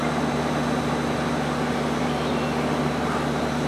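A steady mechanical hum over even rushing noise, like a motor or fan running without change.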